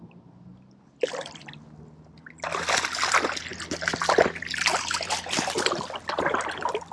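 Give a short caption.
A hooked trout splashing and thrashing at the water's surface as it is scooped into a landing net.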